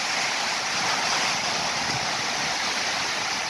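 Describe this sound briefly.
Sea surf washing steadily onto a rocky shore, with some wind buffeting the microphone.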